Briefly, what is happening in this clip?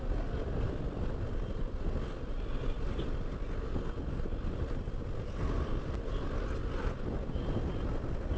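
Motorcycle riding noise: heavy wind rumble on the microphone over the bike's engine and the surrounding road traffic.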